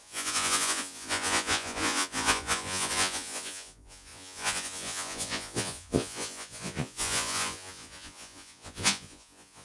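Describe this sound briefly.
Old plaster being scraped and pried off a wall with a hand scraper and pulled away by hand, in irregular bursts of scraping, crumbling and knocking as pieces break loose.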